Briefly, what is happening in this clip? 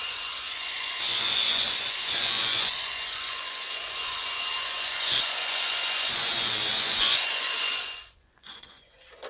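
Vermeer S800TX mini skid steer's engine running steadily, with knocks and clanks of steel angle bars shifting against its forks.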